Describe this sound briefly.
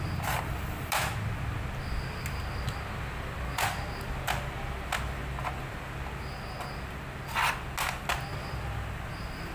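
Xiangqi (Chinese chess) pieces clicking as they are set down on the board during moves.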